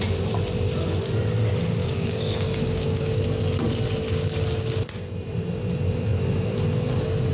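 Egg-dipped bread slices sizzling in melted butter on a dosa tawa, a steady frying hiss. A few light clicks come as slices are set down on the pan.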